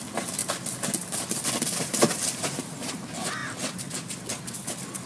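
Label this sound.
horse hooves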